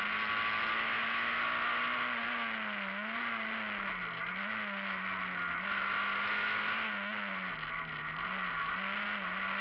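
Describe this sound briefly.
Rally car engine heard from inside the cabin, driven hard, its revs held high and dipping and recovering again and again through the stage, over loud road noise.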